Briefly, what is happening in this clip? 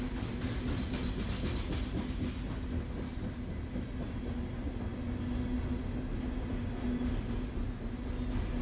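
Loaded coal hopper cars of a freight train rolling past: a steady rumble of wheels on rail with clickety-clack and a constant low hum.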